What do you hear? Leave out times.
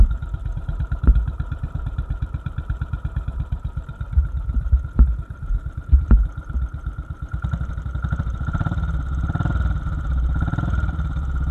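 Royal Enfield Bullet 500's single-cylinder engine idling with a steady, even beat.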